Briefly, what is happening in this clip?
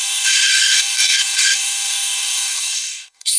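Belt grinder running while a wooden hatchet handle is sanded on it: a steady motor tone with high sanding hiss, its pitch dipping again and again as the wood is pressed to the belt.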